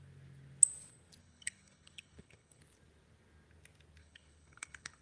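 Small glass nail polish bottle and its screw cap being handled and opened: one sharp click about half a second in, then a few lighter taps and a quick run of clicks near the end.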